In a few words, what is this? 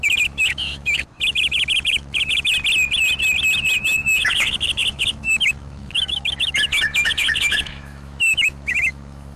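bird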